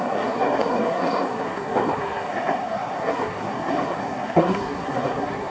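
Local train running, heard from inside the carriage: a steady rumble with wheels knocking over rail joints, the sharpest knock about three-quarters of the way through. A thin steady whine runs through the middle.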